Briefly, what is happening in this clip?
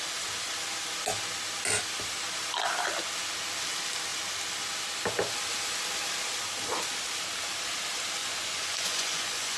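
Kitchen handling sounds: a metal spoon clicking against a glass jar and a stainless steel mixing bowl in scattered knocks.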